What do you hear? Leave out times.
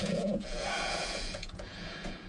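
A man breathing heavily through his nose: two long, noisy breaths.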